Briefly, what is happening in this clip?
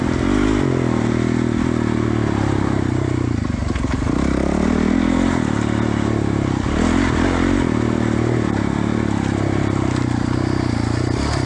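Enduro dirt bike engine under way, revving up and down continuously as the rider works through the throttle and gears on a tight trail.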